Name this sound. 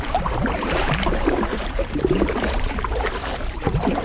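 kayak paddle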